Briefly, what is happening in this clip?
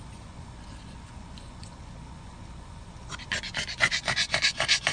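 A small black dog panting rapidly and rhythmically.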